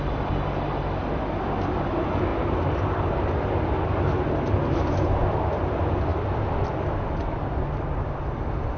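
Jet airliner engines running as a steady, even roar with no rise or fall.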